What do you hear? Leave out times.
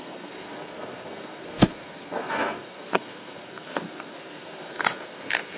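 Trading cards being handled and flipped through.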